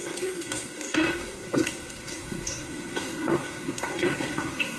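Chopped garlic sizzling in hot oil in a frying pan while a wooden spoon stirs it. The spoon knocks and scrapes against the pan several times, loudest about a second in.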